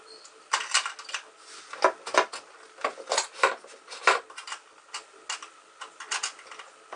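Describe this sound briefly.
Wooden folding-table parts and metal hinge hardware being handled and fitted, with many sharp knocks and clicks. Later comes a quick run of short whirring bursts from a cordless drill driving screws.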